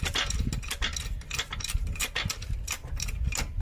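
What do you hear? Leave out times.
Light metallic clicks and clinks from small metal parts being handled.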